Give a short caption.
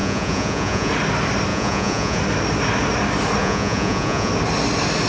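Steady engine drone of a heavy-load transporter, with an even hum, as it moves a steel hull block into position.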